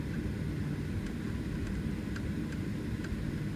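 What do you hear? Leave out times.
Cabin noise of a Boeing 737-800 taxiing, its CFM56-7B engines at idle thrust.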